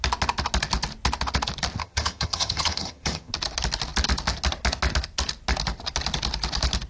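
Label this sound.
keyboard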